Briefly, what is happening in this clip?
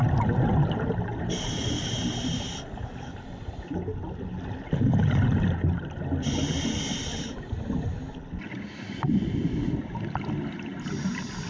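Scuba diver breathing through a regulator underwater.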